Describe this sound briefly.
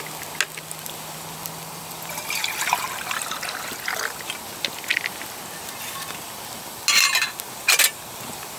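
Hot wood campfire crackling over a faint hiss, with sharp pops from the burning logs.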